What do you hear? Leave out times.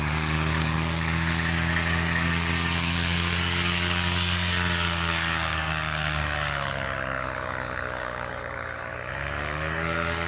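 Paramotor engine and propeller running.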